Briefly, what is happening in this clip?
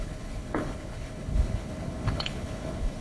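Chalk on a blackboard, tapping and scratching in quick, irregular clusters of short strokes as a diagram and its labels are drawn, over a faint steady hum.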